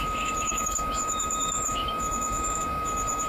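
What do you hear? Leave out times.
Common cuckoo chick begging for food.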